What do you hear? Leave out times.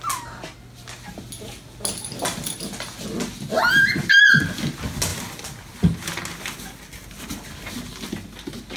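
27-day-old Entlebucher puppies squeaking and scuffling.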